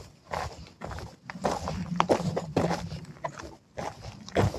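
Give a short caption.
Footsteps of a hiker walking down a rocky, gravelly mountain trail: an irregular run of crunches and scuffs. A few louder low rumbles come through.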